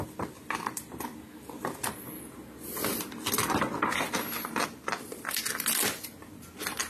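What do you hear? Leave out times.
Backing paper being peeled off a self-adhesive Teflon-coated fabric sheet.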